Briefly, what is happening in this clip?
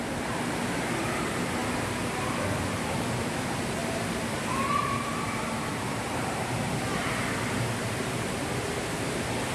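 Steady rushing noise, with faint distant voices now and then.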